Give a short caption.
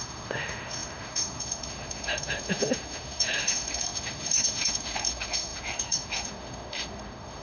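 Two small dogs tussling over a toy.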